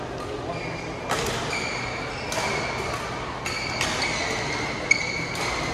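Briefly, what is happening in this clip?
Badminton rally: sharp cracks of rackets striking the shuttlecock come at irregular intervals.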